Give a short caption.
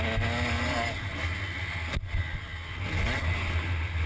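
Dirt bike engine revving up and easing off over and over, its pitch climbing in repeated rising sweeps as the bike accelerates through the gears, heard from a helmet-mounted camera.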